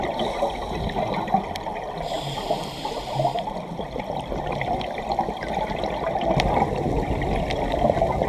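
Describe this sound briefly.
Muffled underwater rush picked up by a camera in a waterproof housing.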